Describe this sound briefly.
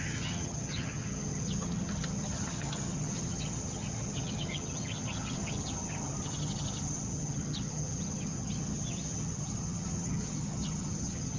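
Outdoor morning ambience.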